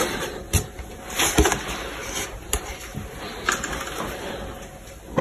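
Light, scattered clicks and taps of thin plastic tubs and lids being handled on a table, with one louder knock near the end.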